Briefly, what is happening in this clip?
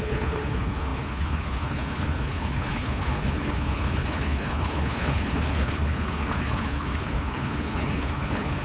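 Long freight train of loaded wagons rolling past, a steady heavy rumble of wheels on rail.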